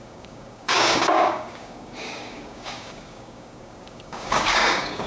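A banana peel dropped into a trash can: a sudden loud noise about half a second in, lasting about half a second, and a second noise near the end.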